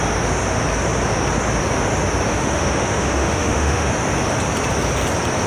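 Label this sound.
insects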